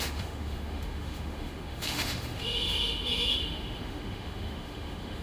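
Low, steady rumble of city traffic. A brief harsh noise comes about two seconds in, followed by a high, held tone lasting just over a second.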